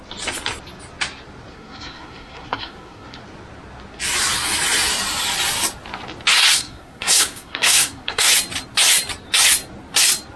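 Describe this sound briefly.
A freshly sharpened kitchen knife slicing through a sheet of paper held in the air, in quick runs of short cutting strokes, about two dozen in all.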